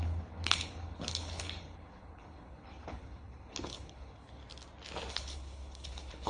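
Footsteps crunching and crackling over cardboard and plastic litter strewn across a floor, in a few irregular bursts, over a low steady rumble.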